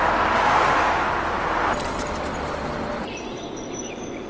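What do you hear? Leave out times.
A vehicle passing.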